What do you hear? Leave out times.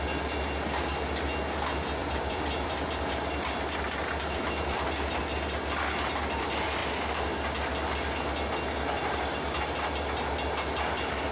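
Freight train of covered hopper cars rolling past steadily, with a continuous low rumble and scattered clicks and clunks from the wheels and couplers.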